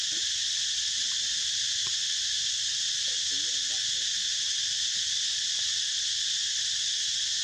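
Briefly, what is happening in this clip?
Steady, dense insect chorus: an unbroken high-pitched drone in several layered bands that does not change. Faint, brief low sounds come and go beneath it.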